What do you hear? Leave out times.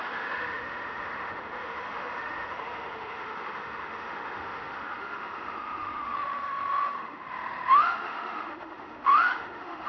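Electric RC buggy's motor whining, its pitch rising and falling with the throttle.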